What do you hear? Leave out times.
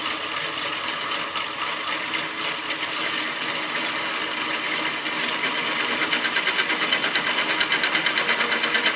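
Electric drill press running with its bit bearing down on a steel piece.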